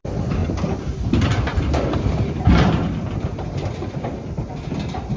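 Cattle crowding through a steel livestock alley, with the pipe gates and panels clanging and rattling and a louder bang about two and a half seconds in.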